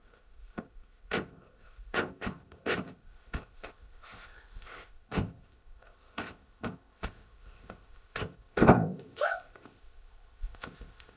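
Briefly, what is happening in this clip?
A wooden floor-locker box knocking and thudding against the floorboards as it is pushed and worked down into its opening: a run of sharp wooden knocks.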